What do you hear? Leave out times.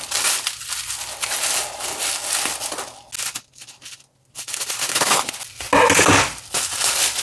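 Bubble wrap crinkling and rustling as it is handled and cut open with scissors.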